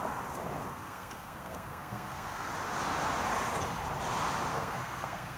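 Approaching diesel freight train: a low steady rumble, with a rushing noise that swells about two and a half seconds in and eases off near the end.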